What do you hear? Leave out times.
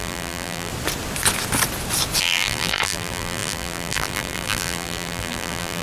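A stapled glossy CD lyric booklet having a page turned by hand.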